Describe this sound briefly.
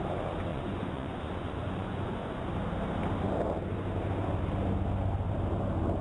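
Wind rumbling on the microphone over the wash of water.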